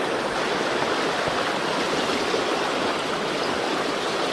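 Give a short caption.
Mountain river water rushing steadily over shallow rocky riffles.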